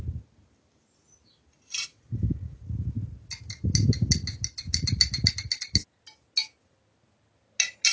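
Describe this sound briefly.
Plates, a glass and a fork clinking and tapping now and then as food is served onto a plate.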